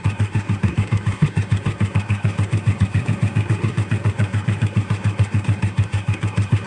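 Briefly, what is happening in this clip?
Royal Enfield Bullet 350's single-cylinder four-stroke engine idling with a steady, even beat, while the oil flow to its rockers is checked.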